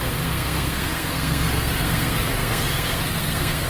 Shuangxi, New Taipei City - Small towns
A group of the old man sitting in the intersection chat, Sony PCM D50 + Soundman OKM II